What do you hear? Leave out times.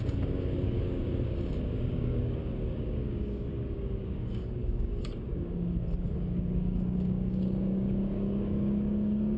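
BMW 135i's turbocharged 3.0-litre N55 inline-six, heard from inside the cabin under hard driving. The engine note climbs, drops back and climbs again several times.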